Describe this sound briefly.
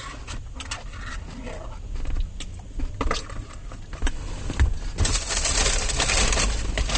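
Paper fast-food wrapper and bag being handled.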